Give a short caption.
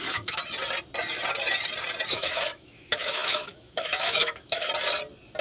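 A metal spoon stirring coconut milk in a stainless steel bowl, scraping the sides and bottom steadily to dissolve sugar and salt, with several short pauses.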